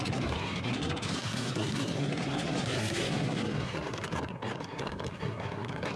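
Gusty wind buffeting the microphone, over the steady rush of a fast, stony mountain river.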